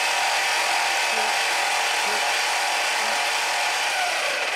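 Mini lathe with a brushless motor running steadily at about 2500 rpm in high gear: an even whine from the motor and steel gear train, with the chuck spinning under power.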